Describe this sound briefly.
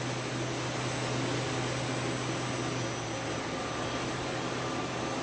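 2006 Doosan Daewoo Puma 2000SY CNC lathe running, its main spindle and chuck spinning: a steady mechanical hum with a faint tone that comes and goes.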